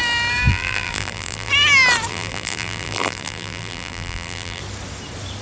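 A cat meowing twice: a long, fairly level meow, then a shorter meow falling in pitch about one and a half seconds in. A single sharp thump follows about a second later.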